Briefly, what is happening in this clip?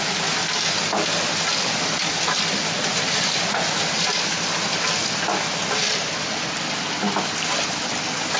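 Water and gravel washing down a sluice box over its riffles: a steady rushing wash with many sharp clicks and splashes scattered through it.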